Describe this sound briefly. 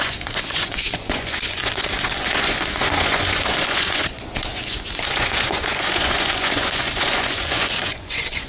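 Hands crumbling and crushing blocks of green-dyed reformed gym chalk: a continuous crunching and crackling, broken by sharp snaps as pieces break.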